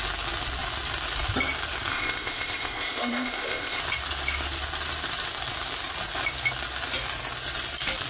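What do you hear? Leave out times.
Tacos frying on a griddle: a steady sizzling hiss.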